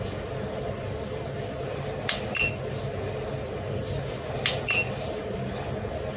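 Two pairs of small plastic clicks from the buttons of a handheld red-and-blue light hairbrush, about two and a half seconds apart. The second click of each pair is louder, with a brief ringing tone. A faint steady hum runs underneath.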